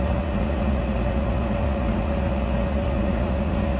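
A steady mechanical hum with a constant mid-pitched whine on top, unchanging in level or pitch.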